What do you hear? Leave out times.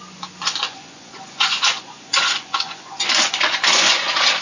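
Plastic bag rustling and crinkling as marinated chicken wings are pulled out and set into an air fryer basket, with scattered light taps and clicks.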